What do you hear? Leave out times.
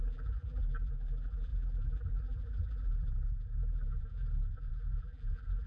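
Jeep CJ-5 driving on pavement, heard from beneath the chassis: engine running and mud-terrain tyre road noise over a heavy low rumble.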